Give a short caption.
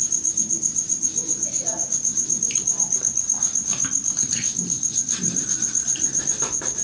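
A steady, high-pitched, rapidly pulsing insect trill, typical of a cricket.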